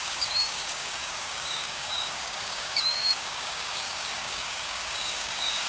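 Outdoor ambience: a steady hiss with a few short, high bird chirps scattered through it.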